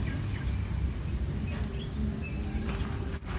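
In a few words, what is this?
bird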